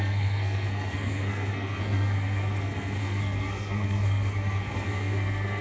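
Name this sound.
kiddie ride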